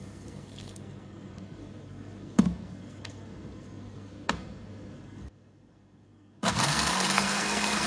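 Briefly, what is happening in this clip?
Two sharp knocks.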